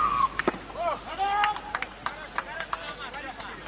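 Voices calling out. The loudest is a high-pitched call falling in pitch at the very start, followed by several shorter calls rising and falling about a second in, with a few sharp clicks scattered among them.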